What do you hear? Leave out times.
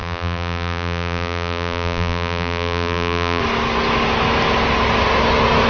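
Car running with a steady engine hum and low rumble.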